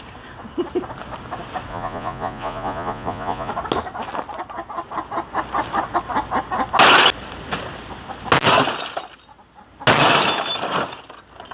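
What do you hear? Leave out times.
Sledgehammer blows smashing a CRT television, its plastic housing and glass cracking and shattering.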